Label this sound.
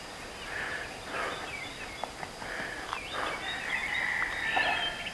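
birds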